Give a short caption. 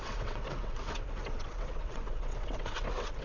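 Eating from a styrofoam takeout container: a plastic fork scraping and clicking against the foam, with chewing. Scattered short clicks and scrapes.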